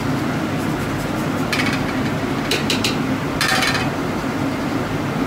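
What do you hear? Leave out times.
A paintbrush working against watercolour paper and a pan watercolour palette over faint room hum.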